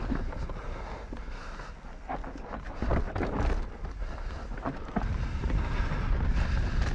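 Mountain bike descending a dirt forest singletrack: tyres rolling over dirt and roots, with short knocks and rattles from the bike, under wind rushing over the camera microphone. The wind rush grows louder about five seconds in.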